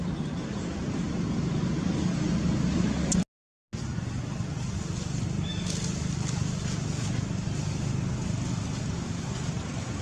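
Steady outdoor background noise, a low hum under a hiss, with a sharp click and then a brief cut to silence about three and a half seconds in, and another cut near the end.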